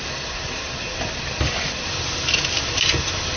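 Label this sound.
scissors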